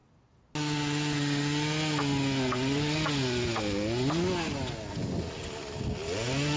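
Chainsaw running at high revs and cutting through a log, starting abruptly about half a second in. Its pitch sags under load in the middle of the cut, twice between about three and a half and five and a half seconds in, then climbs back.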